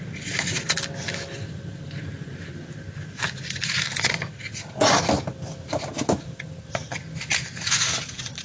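Pliers being slid in and out of a dry leather pliers pouch: leather scraping and rubbing, with sharp clacks of the metal pliers. The loudest clack comes about five seconds in, with another a second later.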